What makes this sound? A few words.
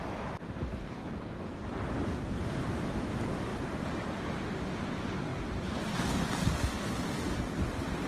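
sea waves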